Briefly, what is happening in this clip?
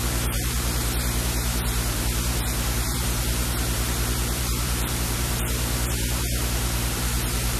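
Steady hiss with a low, even electrical hum underneath, unchanging throughout.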